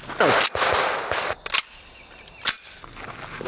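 A CZ Scorpion EVO 3 S1 9mm semi-automatic carbine firing four single shots, about a second apart.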